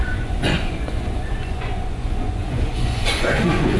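Steady low rumble of lecture-room background noise during a pause in the talk, with a brief knock about half a second in and faint voice sounds near the end.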